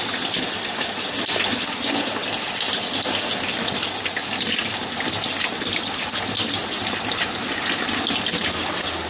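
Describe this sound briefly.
Kitchen tap running into a stainless steel sink while a cuttlefish is rinsed and worked by hand under the stream, with splashes and occasional knocks against the sink.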